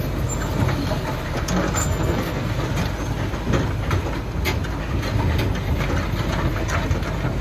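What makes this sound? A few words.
excavator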